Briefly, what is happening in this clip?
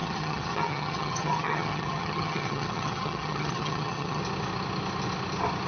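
John Deere 6115M tractor engine running steadily while driving a timber crane loading logs onto its trailer. A few sharp knocks sound as the logs are handled.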